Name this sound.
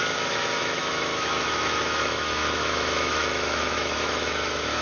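lawn mower engine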